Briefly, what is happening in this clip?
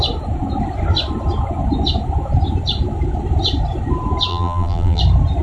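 A steady low rumble.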